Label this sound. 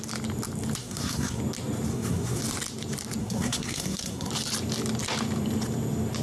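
foil wrapper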